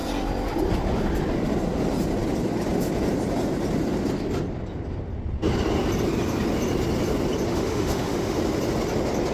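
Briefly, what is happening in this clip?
New York City subway trains running through an underground station: a steady rumble and rail clatter, broken by a few sudden cuts.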